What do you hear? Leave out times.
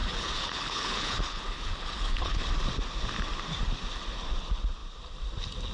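Sea water rushing and splashing around a stand-up paddleboard as it rides through breaking surf, with wind buffeting the microphone as a steady low rumble.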